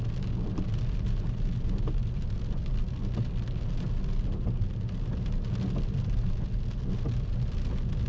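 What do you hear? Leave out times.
Heavy rain drumming on a car's body and windscreen, dense and steady, over a continuous low rumble.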